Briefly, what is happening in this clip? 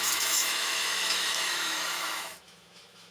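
Sanding a spinning wood blank on a lathe: a hand-held abrasive pad hisses and rasps against the wood in short repeated strokes over the lathe's hum.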